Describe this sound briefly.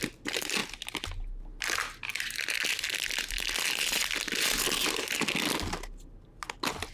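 Foil wrappers of Bowman Draft baseball card packs crinkling and tearing as the packs are ripped open and the cards handled.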